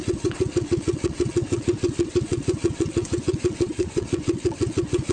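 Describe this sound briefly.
Small gasoline engine of a motorized outrigger boat running steadily under way, with an even, rapid beat that holds the same pace throughout.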